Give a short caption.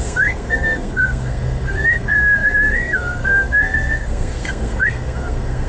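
A person whistling a tune: a string of held notes with short slides between them, heard inside the car over the low hum of driving.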